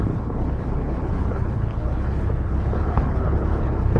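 Motorcycle engine running steadily as a low rumble, with road and wind noise.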